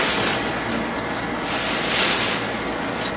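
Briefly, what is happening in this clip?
Dry hay rustling as handfuls are pulled out of a paper sack and dropped into a steel bowl, along with the paper sack crinkling: a rough, uneven rustle that surges and eases.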